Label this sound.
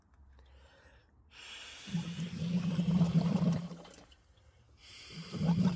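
coolant draining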